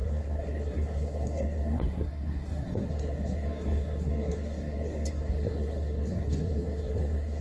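Calico cat crunching dry kibble: small irregular crunches and clicks, with two sharper clicks about two and three seconds in, over a steady low hum of street noise.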